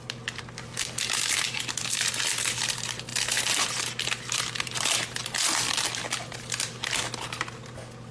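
Foil wrapper of a 2020 Playoff football card pack being torn open and crinkled as the cards are pulled out. The crackling rustle starts about a second in and dies away near the end.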